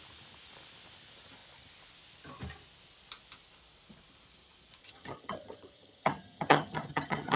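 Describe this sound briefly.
Food sizzling in hot oil in a steel pan, a steady hiss that starts suddenly and slowly fades.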